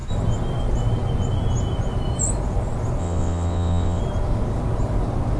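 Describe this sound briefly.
Steady low background rumble with faint bird chirps scattered through it.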